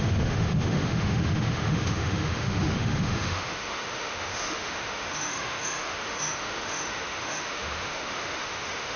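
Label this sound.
thunderstorm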